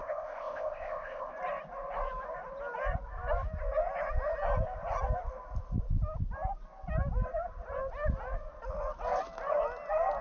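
A pack of rabbit hounds baying and yelping together on a running rabbit's scent, many voices overlapping, with irregular low thumps and rumbles on the microphone.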